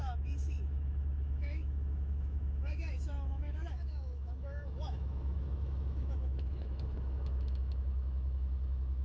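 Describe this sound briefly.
Steady low drone of a semi-truck's engine and road noise heard inside the cab, with voices talking at intervals over it.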